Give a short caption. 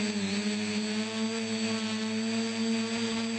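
RC quadcopter's motors and propellers buzzing steadily, heard up close from the camera mounted on the quad. The pitch dips briefly and recovers a few times as the throttle changes.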